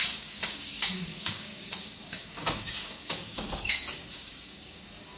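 Crickets chirring in one steady, unbroken high tone, with about ten light, irregular taps over it that stop about four seconds in.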